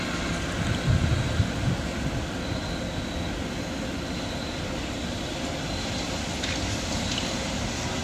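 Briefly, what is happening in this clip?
Slow freight train moving away down the track, its wheels rumbling on the rails and fading steadily.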